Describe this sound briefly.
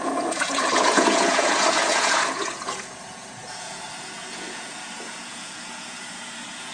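1996 Crane Plumbing Hymont toilet flushing.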